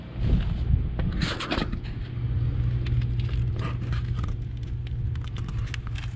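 2012 Honda CBR1000RR's inline-four engine idling steadily through its carbon-fibre slip-on muffler. Some rustling handling noise comes first, and the steady idle holds from about one and a half seconds in.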